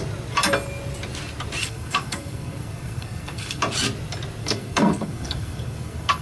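Irregular light metal clicks and knocks, roughly one a second and unevenly spaced, over a steady low hum, from hand work on a rotary screw air compressor being serviced.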